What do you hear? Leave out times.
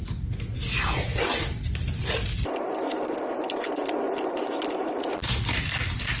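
Tape and adhesive tearing as the taped layers of a shot homemade armor plate are pulled apart by gloved hands, with crinkling and scraping as the aluminium strike-face plate is lifted off.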